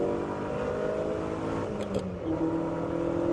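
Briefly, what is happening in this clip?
Ferrari 308 GT4's V8 engine at racing revs, heard from inside the car, pulling hard through the gears: the pitch climbs and drops sharply at each of several gear changes.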